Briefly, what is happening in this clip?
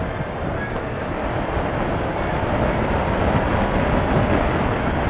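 Onboard riding noise of a Honda CB500F parallel-twin motorcycle cruising at town speed.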